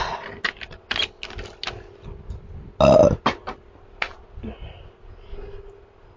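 A woman burps after a drink of water, loudest about three seconds in, amid a string of small clicks and knocks from the plastic water bottle and the phone being handled. A faint steady hum sits underneath.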